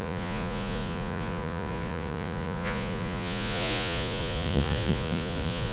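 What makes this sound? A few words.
air brake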